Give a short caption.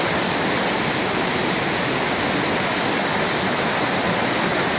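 Tall waterfall plunging down a rock face into a pool, with a steady, even rush of falling water.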